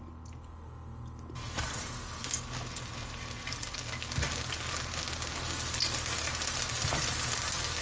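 Cornmeal-and-flour-coated yellow squash slices going into hot oil in a stainless steel frying pan, sizzling and crackling. The sizzle starts suddenly about one and a half seconds in and grows louder as more slices are added.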